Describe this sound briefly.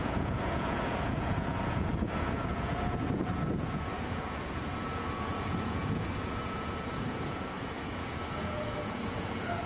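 Class 59 diesel-electric locomotive, with its two-stroke V16 engine, passing close by at loud, steady level.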